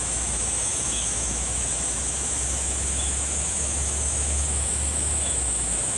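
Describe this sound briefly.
A steady, high-pitched chorus of insects chirring outdoors, under a low rumble of wind on the microphone.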